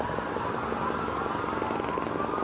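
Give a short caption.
Several emergency-vehicle sirens wailing at once, their pitches slowly rising and falling and overlapping, over a steady city din.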